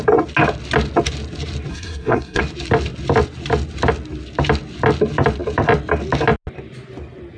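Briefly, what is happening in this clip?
Stone batta knocking and grinding on a sil (flat stone grinding slab) as it crushes green garlic.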